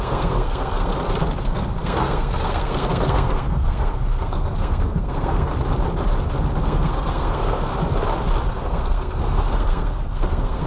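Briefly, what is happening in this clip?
Heavy rain on a Nissan Leaf electric car, heard from inside the cabin as a steady wash of noise over a constant deep rumble.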